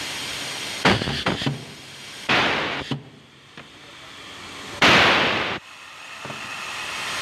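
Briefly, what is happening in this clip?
Pneumatic cable insulation stripping machine cycling.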